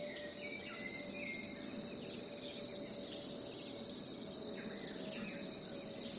register of activity in the park
20 December 2016, ~08:00